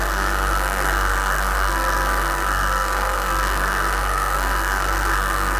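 Steady electrical buzz from a public-address system: a low hum with a brighter buzz above it, unchanging in level and pitch.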